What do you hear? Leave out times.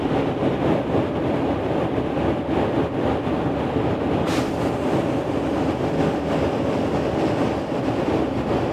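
A building's ventilation system running with a steady, even whoosh of moving air and a low hum.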